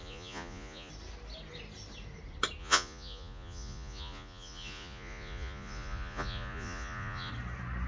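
Small birds chirping repeatedly in short falling notes, with two sharp clicks about three seconds in and a fainter one a few seconds later. A low rumble builds near the end.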